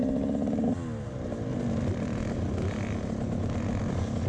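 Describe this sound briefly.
Motocross bike engines running.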